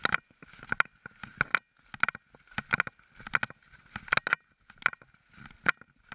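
Snowshoe footsteps climbing through snow, a close crunch with a quick clatter at each step, about three steps every two seconds.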